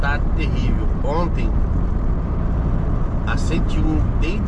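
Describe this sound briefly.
Steady low drone of a Mercedes-Benz Sprinter van's diesel engine and road noise, heard from inside the cab while cruising at highway speed. Short stretches of an indistinct voice come and go over it.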